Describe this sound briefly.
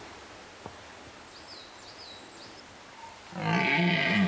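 Twelve-point red deer stag roaring in the rut.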